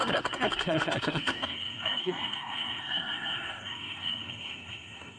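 A man laughing, then a rooster crowing once, its call running about one and a half seconds in and falling off at the end.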